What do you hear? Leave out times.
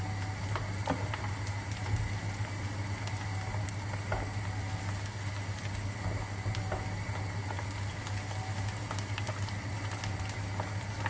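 Breaded mozzarella cubes deep-frying in a saucepan of hot oil: a steady sizzle and bubbling, full of small crackles and pops, over a low steady hum.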